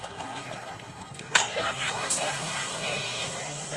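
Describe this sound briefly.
Indistinct chatter of people around the pits over a low steady hum.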